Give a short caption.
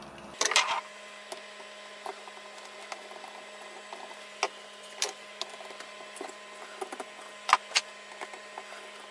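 Small irregular clicks and taps from a screwdriver and hands working the screws and plastic casing of a JVC GX78 camera, one of the screws stripped.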